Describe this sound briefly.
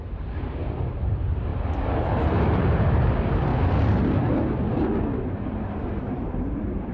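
Dassault Rafale C fighter's twin turbofans with afterburners lit, a loud jet rumble with a rough crackle.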